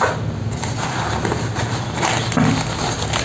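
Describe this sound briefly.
Plastic packaging crinkling and rustling irregularly as hands handle a clear plastic accessory bag and a soft pouch.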